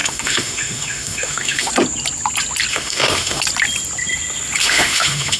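Knocks and clunks on a small boat's hull while a longline is hauled in by hand: a few sharp knocks, the loudest two about two and three seconds in, and a cluster of smaller ones near the end.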